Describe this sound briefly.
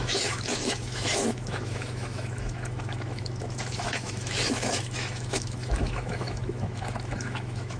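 Rice noodles being slurped and chewed close to the microphone: irregular wet slurps and mouth smacks in clusters, over a low steady hum.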